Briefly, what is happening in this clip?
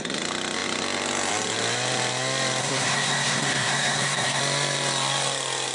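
Two-stroke gas chainsaw starting on half choke, catching at once and running at a steady fast idle.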